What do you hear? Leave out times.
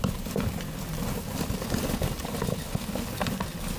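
Young pet rats scrabbling over pelleted paper bedding and a plastic hideout.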